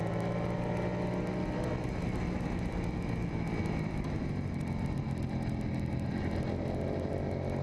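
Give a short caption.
Suzuki SV650 V-twin race motorcycle engine heard from on board, revving up on acceleration and dropping in pitch on braking into corners, several times over, with steady wind noise on the microphone.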